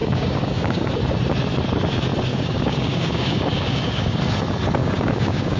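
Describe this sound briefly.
Wind buffeting the microphone of a phone filming from a moving motorcycle, over a steady motorcycle engine hum and road noise.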